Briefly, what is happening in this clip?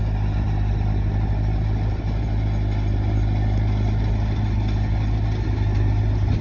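Diesel tractor engine running steadily under load as it drives and pulls a Massey Ferguson 187V round baler through straw.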